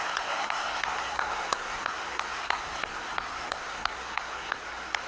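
A large audience applauding, a steady patter of many hands. Over it, one pair of hands claps close to the microphone in an even rhythm of about three claps a second.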